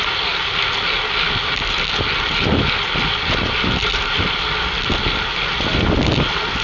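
Wind rumbling on a bike-mounted Replay XD1080 action camera's microphone while riding in a tight road-race peloton, over the steady rolling noise of the bicycles. Two stronger gusts come about two and a half seconds in and again near the end.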